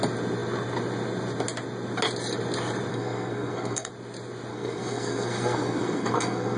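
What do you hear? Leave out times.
Antique Clemens Müller hand-crank sewing machine stitching through six layers of denim.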